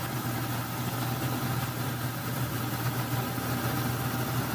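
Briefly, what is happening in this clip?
Vacuum road-cleaning truck running steadily as it creeps along with its suction head down: a continuous low engine drone with a thin steady whine above it.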